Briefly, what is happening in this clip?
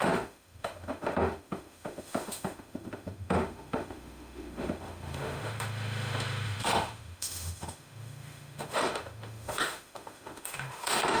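A screwdriver backing screws out of the plastic back cover of a 32-inch Sony LED TV and the screws being handled, making a run of small irregular clicks and ticks.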